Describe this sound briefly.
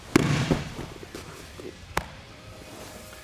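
Bodies and feet hitting a padded training mat during a double leg takedown.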